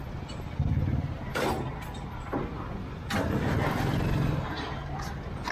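A motor vehicle engine running, revving up twice, briefly about a second in and longer from just past three seconds, with a few sharp knocks in between.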